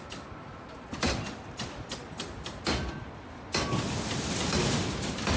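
Irregular sharp knocks and bangs of construction work, coming thicker and louder from about four seconds in.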